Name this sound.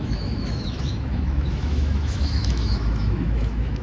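sparrow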